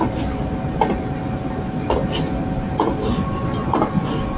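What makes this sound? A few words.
ticking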